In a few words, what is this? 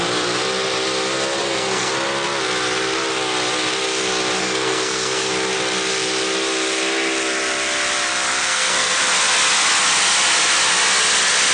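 pulling tractor engine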